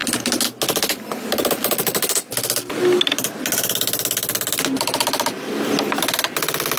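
Hammer blows driving nails into wooden poles, so fast and even that they run together into a rattling tapping of more than ten strikes a second. They come in several short runs with brief breaks between them and stop near the end, where a softer steady sound takes over.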